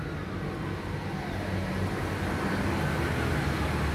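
Outdoor road traffic: a low motor-vehicle rumble that grows louder near the end as a vehicle approaches.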